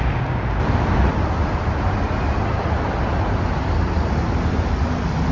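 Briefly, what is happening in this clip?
Steady road traffic noise from the street, a continuous wash with a low rumble.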